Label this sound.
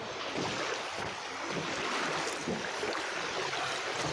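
wind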